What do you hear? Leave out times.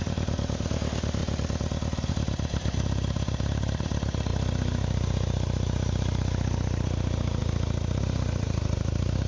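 Engine of a 1920 Douglas W20 motorcycle, a small side-valve flat-twin, running steadily under way as the bike is ridden.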